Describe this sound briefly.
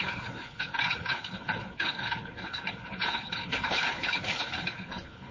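John Deere 348 small square baler with its #42 pan kicker running in the field: continuous metallic clatter, rattling and clinking from the working machinery, with engine noise underneath.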